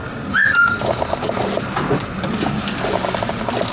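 Epson L3110 ink-tank printer starting up after being switched on: a faint, uneven run of small mechanical clicks and whirring from about a second in, its print mechanism initialising. About half a second in, a brief rising whistle-like chirp is the loudest sound.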